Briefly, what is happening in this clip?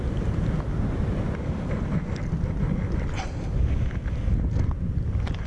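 Wind buffeting the microphone: a steady, loud low rumble.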